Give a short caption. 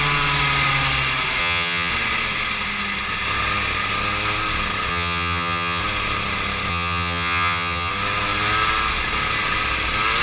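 Go-kart engine heard on board at racing speed.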